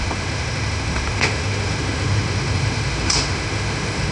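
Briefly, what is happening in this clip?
Gas stove burner running under a frying pan with a low steady rumble.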